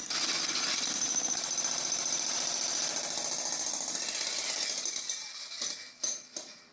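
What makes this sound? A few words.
jackhammer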